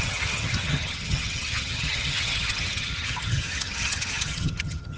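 Wind buffeting the microphone in uneven gusts over a steady hiss, with a few sharp clicks near the end.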